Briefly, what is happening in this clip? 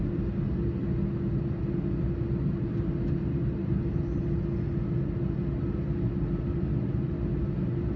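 Airbus A321 airliner taxiing, heard from inside the cabin: a steady engine hum and low rumble with a steady whine.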